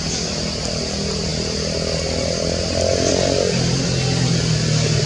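A motor vehicle engine running steadily, a little louder in the second half, over a steady high hiss.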